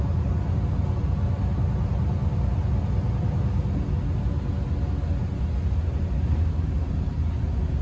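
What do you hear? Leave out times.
Inside a Solaris Urbino 18 articulated city bus under way: a steady low rumble from its DAF PR228 diesel engine mixed with road noise.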